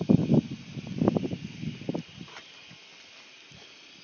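Footsteps on paving stones: a short run of irregular steps that stops about two seconds in.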